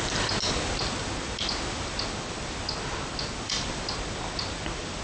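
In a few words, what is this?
wall clock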